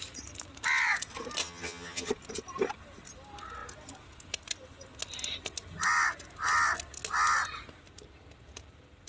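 Crow cawing outdoors: one call about half a second in, then three caws in quick succession near the end, with small clicks and crackles between.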